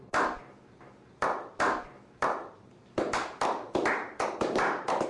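Hand claps from a small group of men: a few single, spaced claps at first, quickening about three seconds in into steady clapping at about four or five claps a second.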